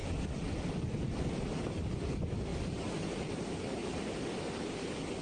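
Loud, steady rushing of wind and surf, with wind buffeting the microphone.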